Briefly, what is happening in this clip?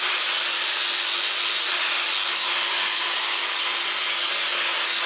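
Angle grinder with a wire brush scrubbing a forged steel bar clean.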